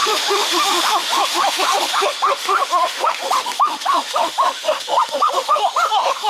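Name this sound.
splashing water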